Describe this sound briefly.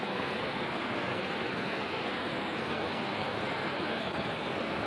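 Shallow rocky river rushing steadily over boulders and small rapids.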